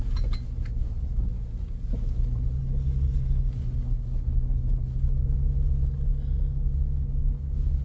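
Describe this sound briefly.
An SUV's engine and tyres on a gravel mountain track make a steady, loud low drone.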